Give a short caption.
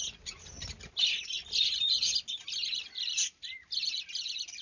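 A flock of budgerigars chattering and warbling.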